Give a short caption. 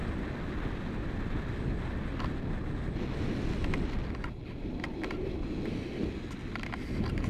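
Wind buffeting the microphone of a camera carried on a paraglider in flight: a loud, steady low rumble that swells and dips.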